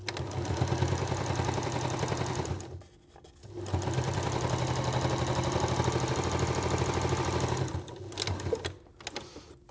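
Janome domestic electric sewing machine running steadily as it top-stitches through oil cloth and cotton, in two runs of about three and four seconds with a brief stop between. It stops about two seconds before the end, leaving a few faint clicks.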